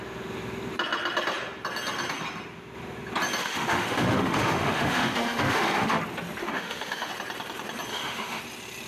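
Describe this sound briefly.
Diesel excavator engine running steadily while loading a tipper truck.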